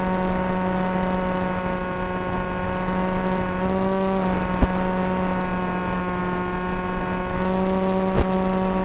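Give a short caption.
Brushless electric motor and propeller of a Wing Wing Z84 flying wing (Turnigy 2826 2200kv motor) whining steadily in flight, its pitch stepping up a few times with throttle changes. Three short clicks are heard.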